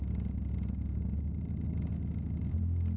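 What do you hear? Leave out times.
A portable Bluetooth speaker playing a heavy bass test track.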